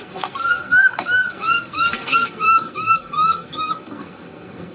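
Baby macaque giving a rapid series of short, high-pitched distress cries, about three a second, which stop about four seconds in.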